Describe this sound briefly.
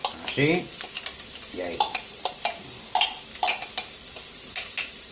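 Spatula knocking and scraping against a nonstick frying pan in irregular sharp clicks while browned onion with garlic and parsley is stirred, over a faint steady sizzle of frying oil.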